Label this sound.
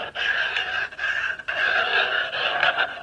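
pen scratching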